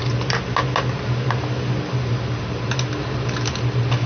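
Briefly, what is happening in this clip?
Hard plastic toy pieces clicking and tapping as a pink plastic toy handbag is handled and turned over: scattered light clicks.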